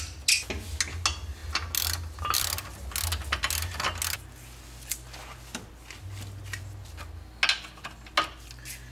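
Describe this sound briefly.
Socket ratchet clicking and metal tools clinking on the bolts of a car's front brake caliper bracket. The sharp clicks come in irregular runs over a low steady hum.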